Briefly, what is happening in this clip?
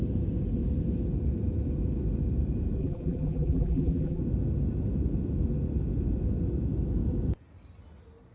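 Jet airliner cabin noise heard at the window seat: a loud, steady rumble of engines and airflow with a faint steady hum on top.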